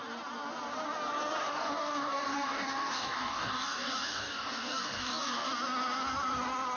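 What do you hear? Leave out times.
Radio-controlled racing hydroplane's motor running flat out, a high-pitched buzz that wavers in pitch as the boat runs the course.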